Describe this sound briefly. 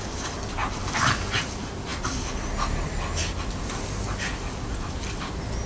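Lakeland terrier and Plummer terrier pup play-fighting, panting.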